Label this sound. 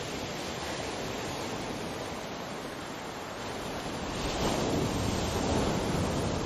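waterfall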